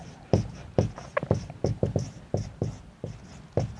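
Marker pen writing on a whiteboard: a string of short, faint strokes, with a brief squeak about a third of the way in.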